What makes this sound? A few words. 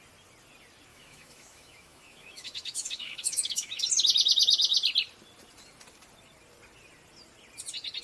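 bird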